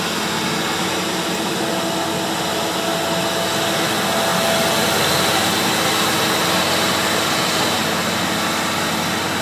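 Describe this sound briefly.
Diesel engine of a wheel tractor-scraper running close by as it works the dirt.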